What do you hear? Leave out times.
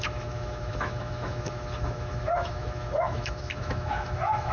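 Close-miked mukbang eating sounds: a wooden spoon clicking and scraping through rice on the tray and mouth sounds of chewing.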